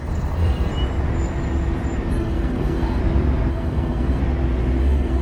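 Steady low rumble with a faint hum, like distant traffic noise, that starts abruptly with a click just after the start.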